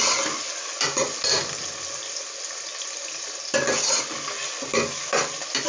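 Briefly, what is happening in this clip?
Onion, garlic and tomato sizzling in hot oil in a metal pot, with a steel ladle scraping and knocking against the pot again and again as they are stirred.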